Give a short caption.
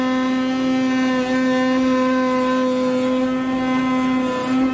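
CNC flatbed cutter's vibration knife running as it cuts carpet car-mat material: a steady hum on one pitch with a ladder of overtones.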